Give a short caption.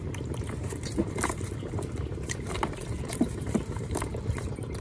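Small fish flapping and splashing as they are shaken out of a fyke net into a plastic basin: a scatter of sharp slaps, about six in all, over a steady low rumble.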